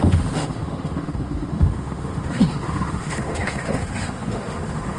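Boat's outboard motor running steadily at idle over water and wind noise, with a short sharp sound just after the start and a low knock about two seconds in.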